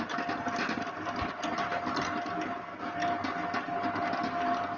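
Electric dough mixer running, its motor giving a steady whine while the hook churns flour and water into donut dough, with irregular knocks and clatter from the hook and bowl.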